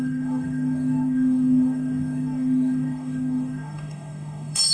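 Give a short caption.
A 256 Hz (C) tuning fork rings over the open end of a resonance tube. Its tone swells and fades several times as the tube length is changed through resonance.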